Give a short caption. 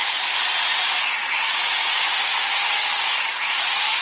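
Inexpensive Harbor Freight electric chainsaw running and cutting through a sapling's trunk: a steady motor whine over the hiss of the chain.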